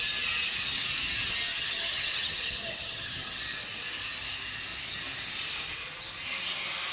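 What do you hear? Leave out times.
Handheld angle grinder cutting through steel tubing: a steady high whine over a continuous hiss that runs without a break.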